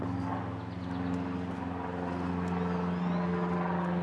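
A steady engine drone, a low hum with its overtones held at constant pitch, slowly growing louder; a single sharp click sounds just after the start.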